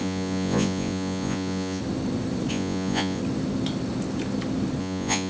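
Water simmering in a pan: faint bubbling with a few small scattered pops and ticks, over a low steady hum.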